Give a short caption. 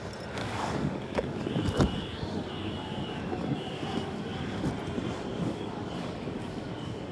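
A person getting into a car: rustling and shuffling over a steady background rumble.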